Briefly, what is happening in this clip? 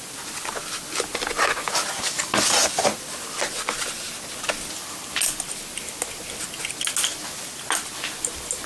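Stiff leather pieces handled and folded on a cutting board.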